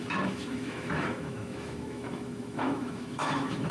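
Dishes and kitchen utensils clinking and knocking on a counter: a few scattered clatters, then several sharper ones near the end.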